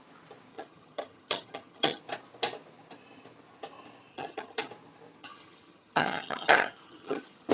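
A screwdriver clicking and ticking on the small screws of a Dahua HDCVI DVR's sheet-metal case as the screws are turned out, in irregular single clicks. Near the end comes a longer scraping rattle as the metal cover is handled.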